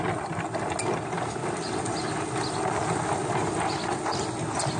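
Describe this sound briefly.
Battery-powered backyard riding train running on its track, its wheels clicking and rattling over the rails.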